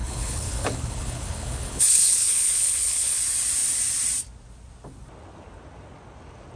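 Gravity-feed paint spray gun spraying: a loud burst of air-and-paint hiss starts suddenly about one and a half seconds in, runs steadily for about two and a half seconds and cuts off when the trigger is released.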